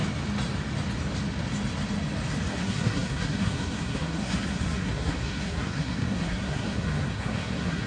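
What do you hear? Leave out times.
Freight cars of a CSX mixed freight train rolling past on steel wheels, clacking over the rail joints with a steady rumble. A few sharper clicks stand out from time to time.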